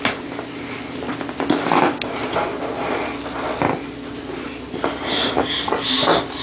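A baby's soft breathy sniffs and small grunts, with a few louder breathy sounds near the end, over a faint steady hum.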